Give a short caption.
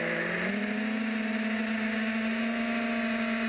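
Multirotor drone's electric motors humming at a steady pitch.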